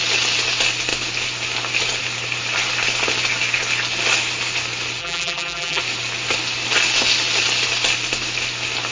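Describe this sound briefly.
Food frying in a hot pan.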